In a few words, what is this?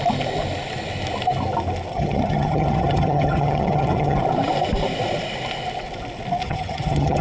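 water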